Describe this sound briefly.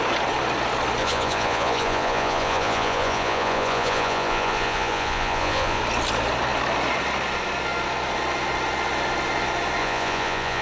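Diesel engine of heavy earthmoving machinery running steadily, with scattered metallic clanks.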